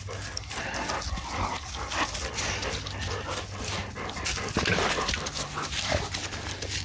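Dog panting close by, with scattered rustling and ticking in dry leaves and grass.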